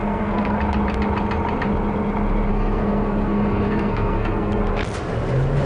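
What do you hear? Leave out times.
ThyssenKrupp elevator cab humming steadily.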